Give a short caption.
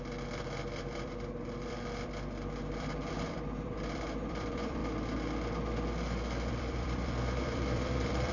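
1960s Arvin model 7414 box fan running on high, a steady motor hum and whir that grows gradually louder as the blades slowly pick up speed. The slow run-up is partly down to the fan needing a bit of oiling.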